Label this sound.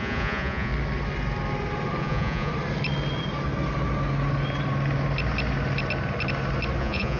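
engine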